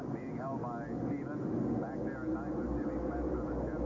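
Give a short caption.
Engines of NASCAR modified race cars running at speed around the oval, pitch rising and falling as cars pass, on a dull, muffled old recording, with indistinct voices mixed in.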